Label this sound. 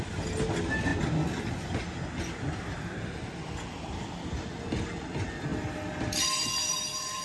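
train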